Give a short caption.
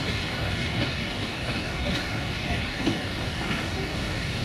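A train running at the station: a steady mechanical hum with several steady high tones over it and occasional light clicks.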